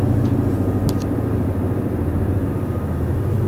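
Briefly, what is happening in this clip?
Low-flying military helicopter overhead: a loud, steady, deep rotor beat.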